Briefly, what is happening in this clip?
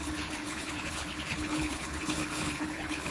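Large toolchanger 3D printer running a high-speed print: its motors hum with a steady tone as the print head darts back and forth, over an even rush of cooling-fan noise.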